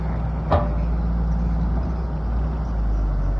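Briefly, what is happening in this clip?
Volvo 20-ton-class crawler excavator working: its diesel engine runs steadily with a low drone.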